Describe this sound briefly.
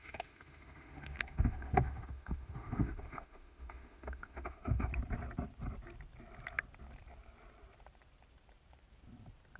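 Creek water heard through a camera submerged in the stream.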